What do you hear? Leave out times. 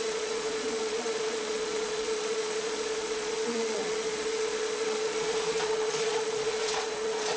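Vacuum cleaner running steadily with a constant pitched tone as its floor nozzle is pushed over a tiled floor.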